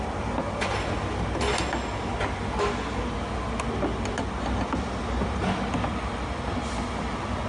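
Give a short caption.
A ring spanner clicking and tapping against the 10 mm bolts and metal latch plate of a Toyota Avanza's back-door striker as the bolts are loosened for adjustment.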